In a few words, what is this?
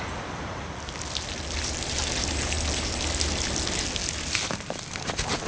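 pouring water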